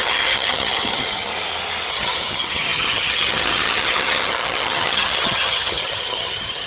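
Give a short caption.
Small 3D-printed RC tracked vehicle driving through deep snow: its electric drive motors whine with a faint steady tone while the tracks churn the snow. The sound swells and fades as it comes and goes, and breaks off abruptly a few times.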